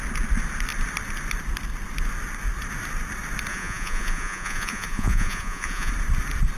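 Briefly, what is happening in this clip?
Mountain bike descending a wet dirt trail: a steady rushing noise of tyres on wet ground, with a few heavy knocks as the bike hits bumps.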